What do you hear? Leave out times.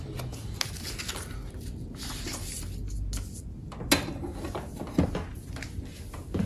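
A sheet of printer paper rustling as it is handled and laid down, with hand and handling noise and a few sharp knocks against the printer and table.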